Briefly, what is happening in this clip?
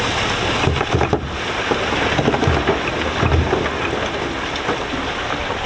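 Loose stone and gravel grinding and tumbling under heavy machinery, a dense crackle with a few heavier knocks, over a diesel engine running low underneath.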